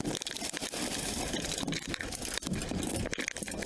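Handling noise from a police body-worn camera: its microphone rubbing and knocking against clothing as the wearer moves, with many irregular clicks over a continuous rushing noise.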